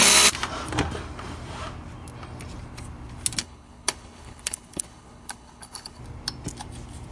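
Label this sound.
electric ratchet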